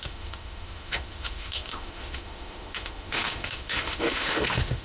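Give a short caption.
Scattered clicks, taps and rustles of a toaster's power-supply circuit board being handled on a workbench.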